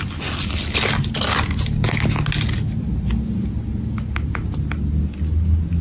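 Plastic wrapping crinkling and tearing as it is handled and pulled off lollipops: a run of crackles over about two seconds with one sharper snap, then a few light clicks.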